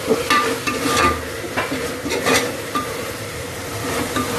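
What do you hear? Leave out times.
Onion, tomato and green chillies sizzling in oil in a pressure cooker pot while being stirred with a ladle.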